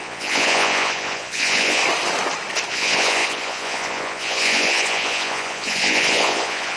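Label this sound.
waves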